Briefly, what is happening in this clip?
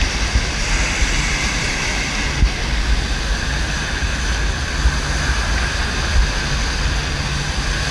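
Small waves breaking and washing up on a sandy beach, with wind rumbling on the camera microphone.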